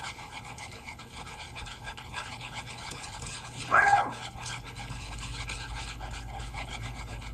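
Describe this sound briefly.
Wire whisk beating a roux in a nonstick pot as milk is slowly poured in: a steady, fast scraping and swishing.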